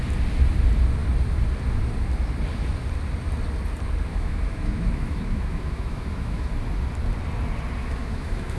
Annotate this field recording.
Small Town, Traffic Noise, Aircraft flying through, Distant thunder hit, Train traveling through, Sony PCM D50+ Soundman OKM II